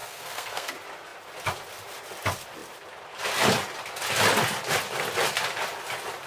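Plastic sack rustling as coal is taken out to fill a metal coal scuttle, with two sharp clicks about one and a half and two and a half seconds in.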